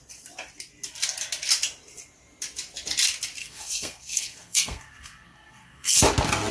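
A few small plastic clicks of handling, then about six seconds in a Beyblade is launched into a plastic stadium with a sudden loud burst. The spinning top keeps up a steady whir against the stadium floor after it lands.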